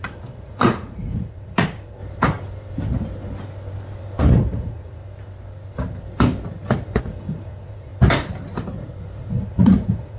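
Hard plastic toolboxes of a Hart stack system being handled, most likely as the smaller box is unlatched and lifted off the larger one: a series of about a dozen sharp plastic clicks and clacks at uneven spacing, with a duller thump about four and a half seconds in.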